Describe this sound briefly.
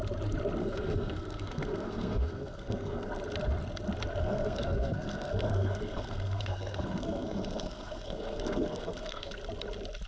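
Muffled underwater sound through an action camera's waterproof housing: a steady low rush and gurgle of water, with many small scattered clicks and knocks.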